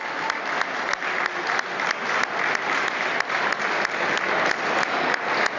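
Crowd applauding, with one close, sharp clap standing out and repeating steadily about three times a second.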